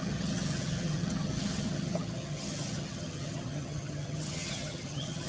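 A motor vehicle's engine running close by, its hum falling away about two seconds in, with a high hiss pulsing about once a second over it.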